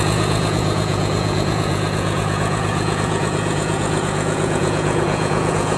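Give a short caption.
Freshly rebuilt Mercedes-Benz OM366 inline-six diesel engine idling steadily.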